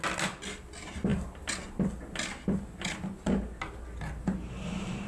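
Hands patting and shaping a lump of pastry dough on a wooden tabletop: a quick run of soft slaps and knocks, about three a second, stopping about four and a half seconds in, with one more knock near the end.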